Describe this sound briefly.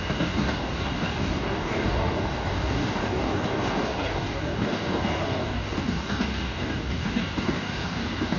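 Freight train's container wagons rolling steadily past at a level crossing, wheels clattering over the rail joints with a continuous rumble.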